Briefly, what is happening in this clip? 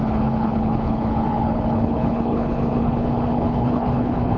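Rally car's engine at sustained high revs, heard from inside the cabin.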